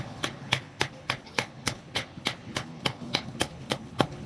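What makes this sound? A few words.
hammer on anvil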